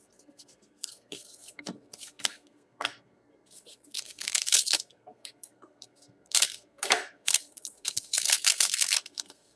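Foil wrapper of a hockey-card pack crinkling and being torn open by hand: a string of irregular crackling rustles, heaviest around the middle and about two-thirds of the way in.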